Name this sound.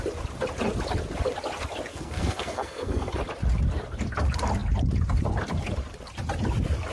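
wind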